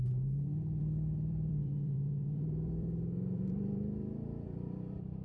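A vehicle engine accelerating: its note climbs steadily for about four seconds, then drops and levels off near the end.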